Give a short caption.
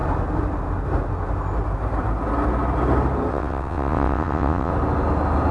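School bus engine running under way, heard from inside the cab as a steady low rumble.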